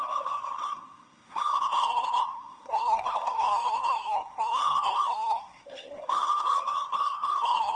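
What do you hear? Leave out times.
Zebra dove (local perkutut) singing in a cage.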